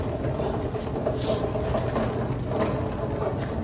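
A metal shopping cart rattling steadily as it is pushed along a hard store floor, over a continuous low hum.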